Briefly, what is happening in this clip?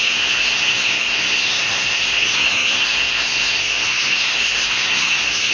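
Ultrasonic cleaning tank running with degassed fine-bubble liquid circulation: a steady, high-pitched hiss from cavitation in the water.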